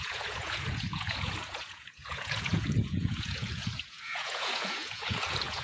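Floodwater sloshing and splashing around someone wading through it, in uneven surges.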